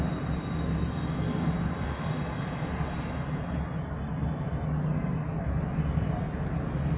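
Steady outdoor background rumble with a low hum and no distinct events, the kind of mixed city noise of traffic and distant engines.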